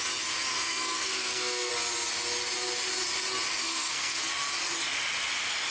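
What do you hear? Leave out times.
Small angle grinder with a flap disc running steadily against a sheet-steel oil pan, its motor whine under a gritty grinding hiss as it evens out the weld bead of a gas-welded patch.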